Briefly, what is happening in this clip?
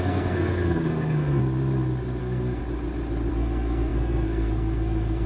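Hamann BMW M6 with an Akrapovic exhaust starting up loudly.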